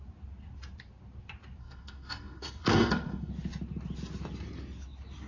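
A few faint scraping ticks from a hand tool worked along the edge of a galvanized steel plate. About two and a half seconds in, a single loud metallic clack as the tool is put down on the workbench, with a short ringing decay.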